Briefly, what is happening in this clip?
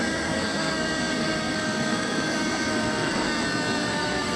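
Electric motor and propeller of an RC model plane whining steadily in flight, heard from the onboard camera over a rush of air.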